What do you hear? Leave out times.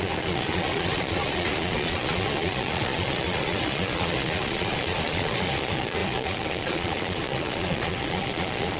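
KAI CC203 diesel-electric locomotive standing with its engine idling, a steady hum. Rain falls throughout, with frequent irregular sharp taps of raindrops.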